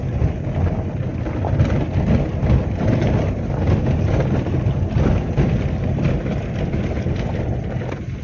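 Car cabin noise while driving over a rough, stony dirt track: a steady low rumble from engine and tyres, broken by frequent knocks and rattles as the car jolts over ruts and stones.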